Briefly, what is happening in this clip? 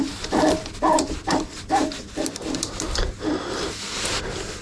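Rubber hydraulic hoses and hard plastic cable wrap being pushed and rubbed by hand through a mini excavator's frame: a dense run of rubbing and small knocks.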